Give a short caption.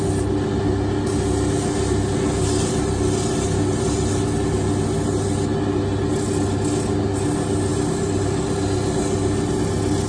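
Drill press motor running steadily, used as a lathe to spin a wooden plane knob, while a hand tool held against the turning wood rubs and scrapes it into shape.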